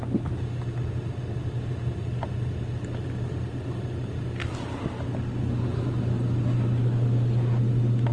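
Domestic tabby cat purring steadily and close up, the mother of a new litter; the purr stops abruptly near the end.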